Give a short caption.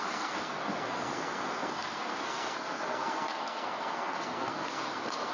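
Ice hockey game in play: a steady wash of skates scraping the ice, with a few sharp clicks of sticks and puck.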